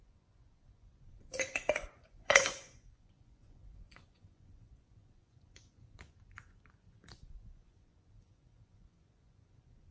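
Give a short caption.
Small plastic containers being opened and handled by hand: a strawberry-shaped case and a popsicle-shaped cosmetic tube giving sharp clicks and short scraping rattles in a few clusters.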